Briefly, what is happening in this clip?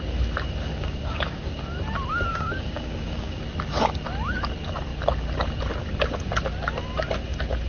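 Newborn puppies nursing at their mother: a few brief, faint squeaks, with many small wet clicks of suckling.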